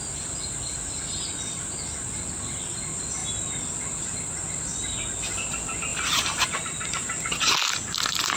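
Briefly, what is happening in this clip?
Tropical forest ambience: a steady high-pitched insect drone.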